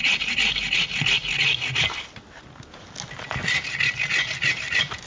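Agawa Canyon Boreal 21 folding bow saw cutting wood in quick back-and-forth strokes. It saws in two bouts with a short pause in the middle.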